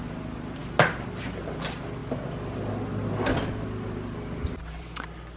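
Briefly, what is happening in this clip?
A leather car seat being handled and lifted back into a car: scattered knocks and clunks of the seat frame against the car body.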